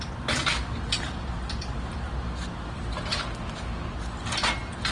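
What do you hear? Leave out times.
Engine hoist being moved with an engine hanging from its chain: scattered metallic clicks and clinks.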